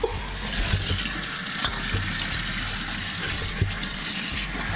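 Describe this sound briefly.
Kitchen faucet running steadily into a stainless steel sink, the stream splashing over a person's cupped hand and face as they rinse off.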